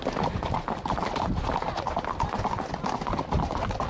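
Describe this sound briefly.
A ridden horse's hooves clip-clopping steadily along a muddy dirt track, heard up close on the horse, with indistinct voices of other riders underneath.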